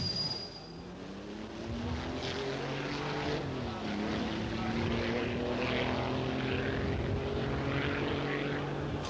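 A high steady whine stops about half a second in. A piston engine then runs and builds, its pitch dropping about three and a half seconds in as it passes by, then holds a steady note.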